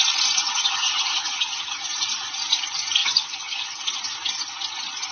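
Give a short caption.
Chuda (poha) tikkis shallow-frying in hot oil in a steel kadai, a steady crackling sizzle.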